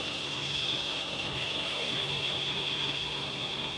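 People exhaling the long hissing "sss" lung sound of the Taoist six healing sounds, one steady hiss held throughout.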